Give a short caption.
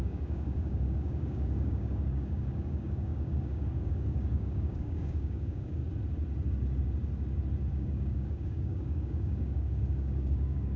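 Mercedes-Benz bus running, heard from inside the passenger cabin: a steady low rumble that does not let up.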